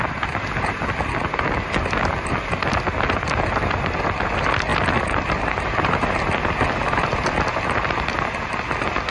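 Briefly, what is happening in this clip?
Wind rushing and buffeting the microphone of a phone filming from a moving car, over the car's road noise, with constant crackling.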